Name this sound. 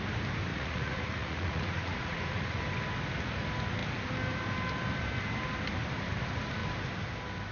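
rain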